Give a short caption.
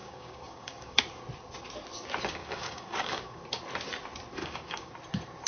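Sparse light clicks and taps of a hex screwdriver and plastic parts on a 1/8 electric RC buggy's chassis as screws are worked loose.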